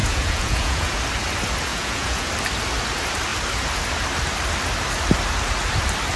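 Steady heavy rain: an even hiss with a low rumble underneath and a single faint drop tap a little past five seconds in.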